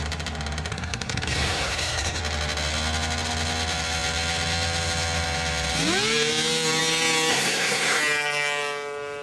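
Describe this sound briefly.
Racing snowmobile engines: a low idling drone.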